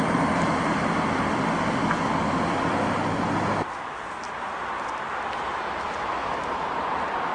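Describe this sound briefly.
Class 158 diesel multiple unit's underfloor diesel engines running with a steady low throb as the train moves along the platform and away, growing slightly fainter.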